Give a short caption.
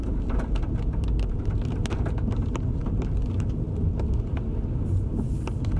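Steady low road and tyre rumble heard from inside a moving car's cabin on a wet road, with raindrops ticking irregularly on the windshield and roof.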